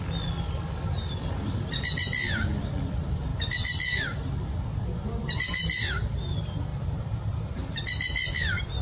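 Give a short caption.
Red-wattled lapwing calling.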